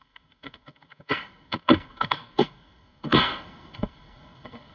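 Typing on a computer keyboard: a quick run of separate keystrokes, then one louder thunk about three seconds in and a last click just after.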